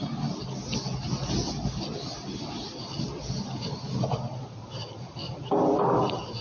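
A chalkboard duster scrubbing across a chalkboard, wiping it clean with quick back-and-forth strokes, about three a second, that stop after about four seconds. Near the end comes a brief sound of a man's voice.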